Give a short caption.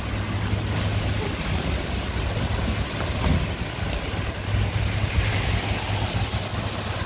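Street traffic in the rain: vehicle engines running with a steady low rumble under an even wash of rain and wet-road noise, swelling a couple of times as vehicles pass.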